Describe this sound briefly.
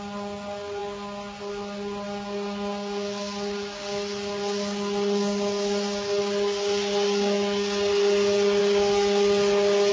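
A ship's horn sounding one long, steady, deep blast throughout while the hull slides down launching airbags into the water.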